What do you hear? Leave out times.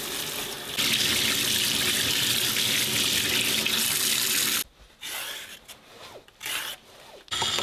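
Tap water running into a stainless steel sink and splashing over a cabbage as it is washed by hand.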